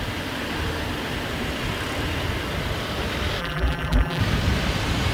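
Low, fluctuating vehicle rumble with a hiss, getting louder about three and a half seconds in as a car drives up.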